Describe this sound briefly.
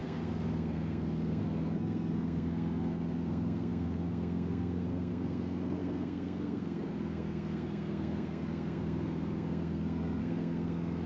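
Motorboat engine running steadily as it tows a wakeboarder, a drone under the rush of water and wind on the microphone.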